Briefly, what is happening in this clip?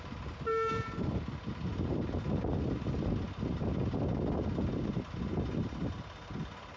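Miniature railway locomotive giving one short toot as it departs.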